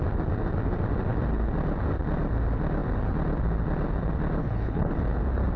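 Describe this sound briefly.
Extremely loud, heavily distorted audio pushed to full scale.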